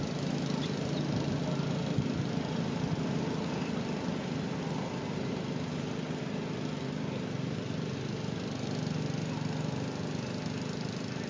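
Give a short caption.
A steady mechanical drone, like a small engine running, with a fine rapid pulsing that holds throughout.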